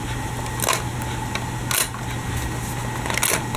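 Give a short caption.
Plastic clicks and clacks from a toy tram being handled, sharp and scattered, as its roof buttons are pressed and its parts worked.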